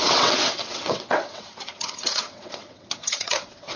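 Clear plastic packaging crinkling and a cardboard insert rustling and scraping as a vacuum cleaner floor nozzle is unwrapped by hand, with one sharp knock about a second in and several lighter clicks and taps after it.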